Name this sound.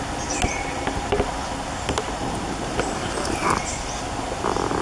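insect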